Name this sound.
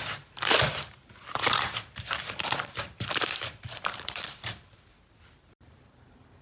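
slime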